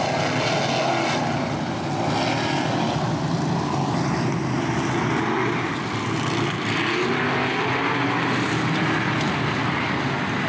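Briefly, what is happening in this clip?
A field of USAC sprint cars' engines running hard around the dirt oval, their pitch rising and falling in repeated sweeps as the cars pass.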